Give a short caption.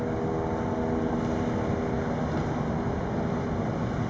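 Tugboat SD Stingray's engines running hard as it turns: a steady drone with several hum tones over a rough rumble, part of which is wind on the microphone.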